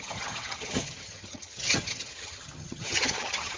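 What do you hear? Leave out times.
Water sloshing and splashing in a washing tank as hands of green bananas are dropped in.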